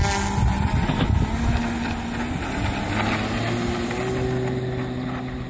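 Electric RC model plane: a Turnigy G110 outrunner motor turning a three-blade 16x10 propeller, running at takeoff power with a steady drone of several tones that grows fainter as the plane moves away. Low buffeting of wind on the microphone in the first second and a half.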